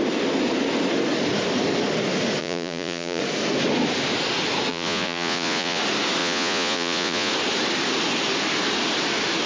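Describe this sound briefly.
High-pressure jet cleaning dirt out.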